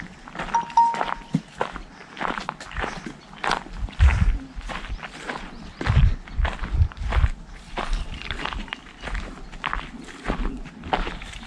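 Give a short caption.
Footsteps on a dry dirt path, treading through dry grass and leaf litter at a steady walking pace.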